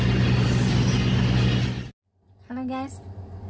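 Young jackfruit stir-fry sizzling in a wok over a steady low hum, cutting off abruptly about two seconds in. This is followed by a brief vocal sound from the cook.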